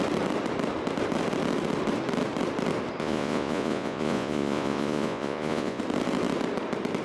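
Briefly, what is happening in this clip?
Fireworks display going off in a dense, continuous barrage of bangs, popping and rapid crackling from the bursting stars.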